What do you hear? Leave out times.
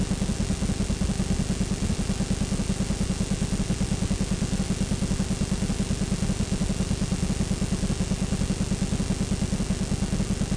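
Steady low electrical buzz with a hiss over it from a blank, unrecorded stretch of videotape, with no program sound.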